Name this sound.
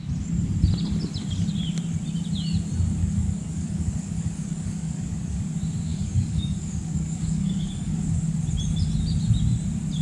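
field ambience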